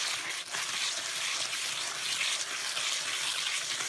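Hand mag float swishing over a wet concrete slab in a swirl pattern, a steady wet scraping as it brings up the cream.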